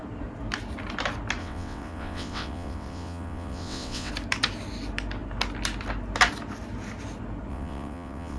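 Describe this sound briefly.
Pages of an old comic magazine being handled and turned by hand: soft paper rustles and flicks.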